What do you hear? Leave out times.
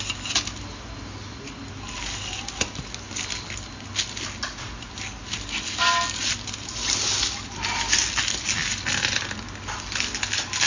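Packing tape and plastic wrap on a cardboard box crinkling and tearing as the box is pulled open by hand.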